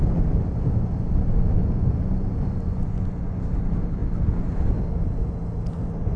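2014 Honda Valkyrie's flat-six engine running steadily while the motorcycle cruises, mixed with wind rushing over the microphone.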